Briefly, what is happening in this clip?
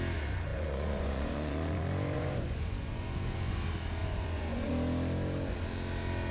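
Motorcycle engine on the move, its pitch climbing and dropping back several times as it accelerates and changes gear, over a steady rush of wind on the microphone.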